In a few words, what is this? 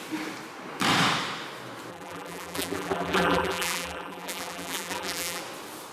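body fall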